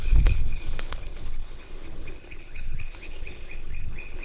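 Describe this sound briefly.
Footsteps and rustling through dry leaf litter and brush, with a few sharp snaps, while a high-pitched animal trill runs steadily in the background.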